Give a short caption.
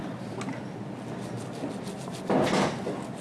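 Toothbrush bristles scrubbing the dock-connector port of an iPhone 4S, a light scratchy rubbing, to clear dirt from the connector.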